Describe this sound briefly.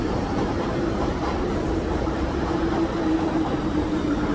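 Electric metro train running alongside a station platform: a steady, loud rumble with a motor whine that rises and falls in pitch.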